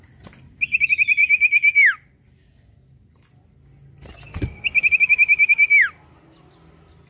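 Common iora singing: two rapid trilled phrases of evenly spaced whistled notes, about ten a second, each lasting a little over a second and ending in a falling slur. Each phrase is preceded by a short wing flutter.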